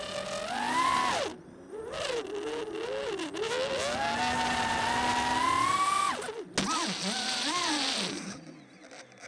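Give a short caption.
FPV racing quadcopter's brushless motors whining, the pitch rising and falling as the throttle changes, over a rush of air.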